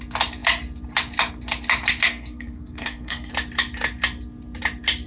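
Hands rummaging through packing in a cardboard box: a quick, irregular run of sharp clicks and crackles from a clear plastic bag and the parts inside, thickest about one and a half seconds in.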